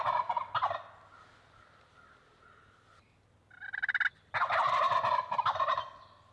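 Wild turkey gobblers gobbling close by: one gobble right at the start and a second, longer gobble about four seconds in, just after a short rattling burst.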